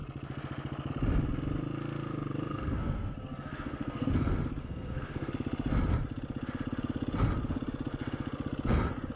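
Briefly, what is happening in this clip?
KTM 350 EXC-F single-cylinder four-stroke dirt bike engine running at low, varying revs on a rough trail. About a dozen sharp knocks and clatters from the bike come at irregular intervals.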